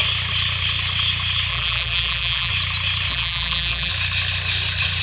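Wheat grains shaken and rattling in a round hand sieve over a metal basin, a steady grainy hiss with one sharp click just after the start. Under it runs a steady low engine-like hum.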